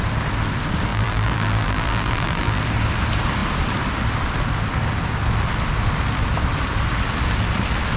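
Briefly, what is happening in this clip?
Steady rain falling, an even hiss of drops, with a low steady rumble underneath.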